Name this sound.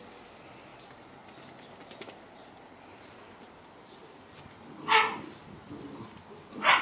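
dog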